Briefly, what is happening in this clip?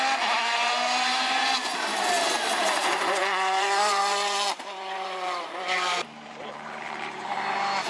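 Citroën DS3 WRC rally cars at full attack: the engine's revs climb hard through each gear, drop on the lift and downshift into corners, and pick up again, over several passes with abrupt changes between them.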